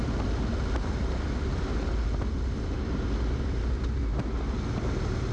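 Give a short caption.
Motorcycle riding at road speed: heavy wind rush on a low-mounted action camera's microphone over engine and tyre noise. The engine note rises and falls through the bends.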